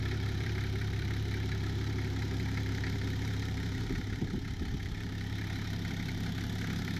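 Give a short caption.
Toyota Land Cruiser Troop Carrier's 1HZ 4.2-litre inline-six diesel idling steadily.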